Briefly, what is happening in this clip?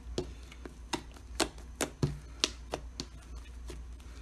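Hands kneading and stretching slime, its sticky surface giving small irregular clicks and pops as it is folded and pulled apart.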